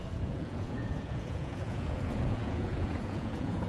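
Wind buffeting the microphone outdoors: an uneven low rumble that grows slightly louder.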